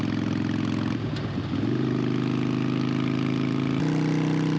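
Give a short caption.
Motorcycle engine running steadily at cruising speed.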